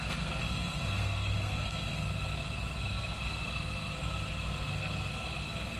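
Steady low engine-like hum with a few faint ticks.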